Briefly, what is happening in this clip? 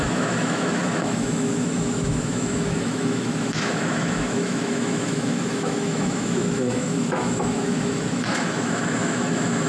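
TIG welding arc on a metal bracket plate, running with a steady hiss and a faint high-pitched whine. A few sharp clicks or ticks break through it, four in all.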